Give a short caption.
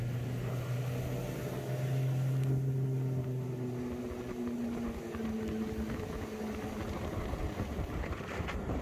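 Bass boat's outboard motor running under way against a fast river current, with wind and rushing water.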